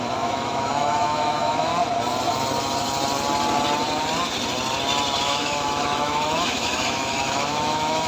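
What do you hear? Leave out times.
Engine-driven homemade circular sawmill cutting a log of dry acacia wood.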